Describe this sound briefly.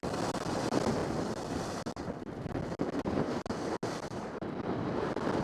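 Wind rushing over the microphone of a camera worn by a skier going downhill, a steady loud rush with brief dips.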